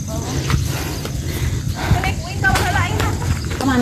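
Footsteps on a dirt path, a few soft irregular steps, with faint voices in the background.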